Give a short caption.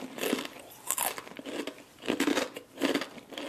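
Close-miked eating.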